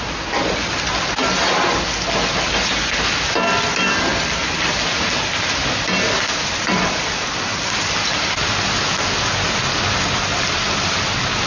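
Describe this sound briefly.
A wooden spoon knocks and scrapes against a metal pan several times while stirring noodles, over a steady hiss.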